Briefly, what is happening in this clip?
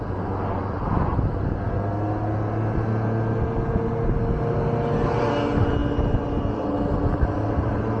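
Vespa scooter engine running steadily at cruising speed, with wind and road noise. Its pitch shifts slightly a few times.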